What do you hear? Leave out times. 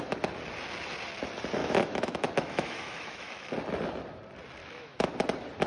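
Fireworks going off: rapid sharp bangs and crackling bursts from aerial shells, coming in clusters with short lulls between.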